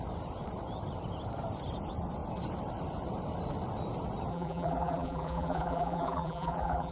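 Sandhill cranes calling in flight, a flock giving rolling, rattling calls that are strongest between about four and six seconds in, over a steady low rumble.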